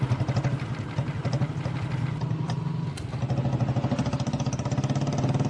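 Motorcycle engine running with a fast, even pulse as the bike rides off carrying two people.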